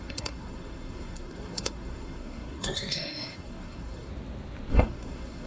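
Blender jugs and utensils being handled at a smoothie stall: a couple of sharp clicks, a short metallic ring about two and a half seconds in, and a louder thump about four and a half seconds in as a plastic blender jug is set down on its base. A steady low background hum runs underneath.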